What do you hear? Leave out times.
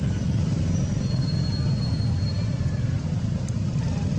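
Steady low outdoor rumble with no clear rhythm or pitch, and a few faint thin high whistles now and then.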